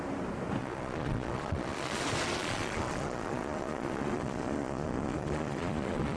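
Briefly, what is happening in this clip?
Choppy sea waves washing and churning, with wind.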